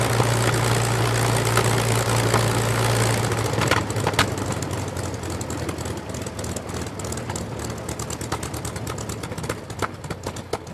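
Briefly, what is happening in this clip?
P-51 Mustang's V-12 piston engine idling steadily on the ground.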